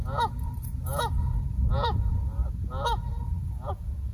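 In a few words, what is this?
goose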